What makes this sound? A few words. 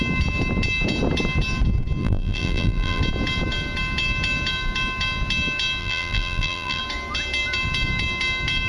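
crossing bell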